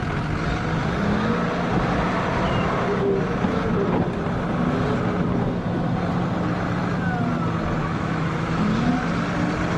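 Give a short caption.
John Deere 6155R tractor's six-cylinder diesel running steadily under load while it pushes snow with a front plow blade. A few short chirps come and go over the engine note.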